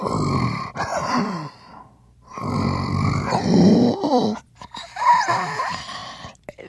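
Gorilla breathing heavily with grunts and groans, in about three bouts with a short pause about one and a half seconds in.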